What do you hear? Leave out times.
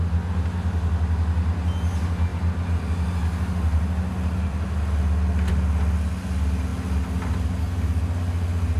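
Diesel engines of a JCB tracked excavator and a Doosan DX160 wheeled excavator running steadily as they dig and load sand into trucks: a low, even drone with scattered faint knocks.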